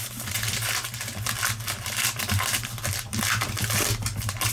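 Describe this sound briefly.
Foil trading-card pack wrapper being torn open and crinkled by hand: a faint, irregular string of crackles.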